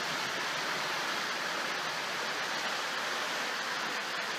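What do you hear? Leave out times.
Severe thunderstorm downpour of heavy rain and hail, falling as a steady, dense wash of noise, with water pouring off the veranda roof edge.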